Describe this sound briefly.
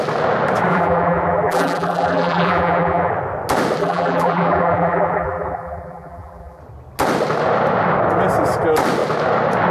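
AR-15 rifle fired from the bench.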